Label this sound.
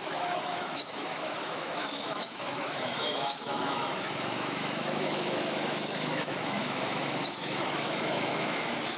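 bird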